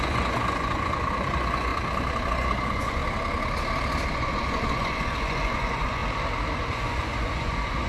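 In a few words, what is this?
bus engine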